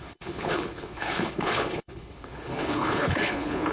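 Spin mop in use: the microfiber mop head swishing and scrubbing over a wet floor, then spinning in its wringer bucket. It comes in two short takes that each swell and cut off abruptly. The second builds to a sharp knock near the end.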